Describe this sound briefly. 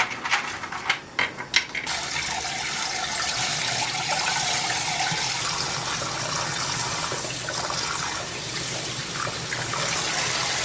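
Kitchen handling sounds, a scatter of clicks and knocks of containers and utensils being moved.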